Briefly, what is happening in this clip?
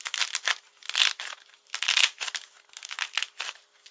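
Hardened painted coating on soft clay figures cracking and crinkling as hands squeeze and tear them apart.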